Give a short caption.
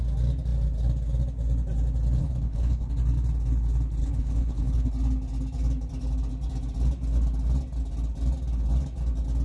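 Drag cars' engines running with a deep, steady low rumble in the staging lanes.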